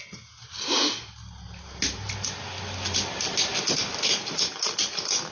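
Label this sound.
ratchet strap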